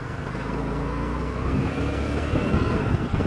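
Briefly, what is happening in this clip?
Suzuki V-Strom motorcycle's V-twin engine running under way, with wind rush on the helmet microphone.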